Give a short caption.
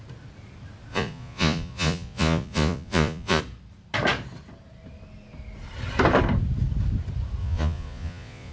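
Hammer driving nails into wooden planks.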